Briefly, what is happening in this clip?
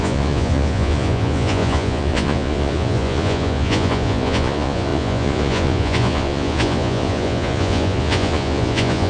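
Autorack freight train rolling past at close range: a steady rumble of wheels on rail, broken by irregular sharp clicks and clatter as the cars' wheels pass over the track.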